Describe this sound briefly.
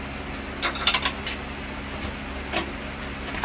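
Scattered light clicks and taps from a kitten padding across a doormat and pawing at the plastic flap of a pet door.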